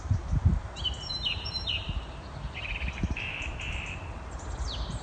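Birds singing: a few short falling chirps, then a run of quick repeated notes, over low wind rumble on the microphone. At the very end, one sharp crack as a golf club strikes the teed ball.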